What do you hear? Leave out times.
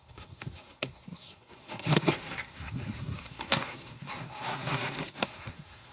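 Pleated cabin air filter being pulled by hand out of its plastic housing.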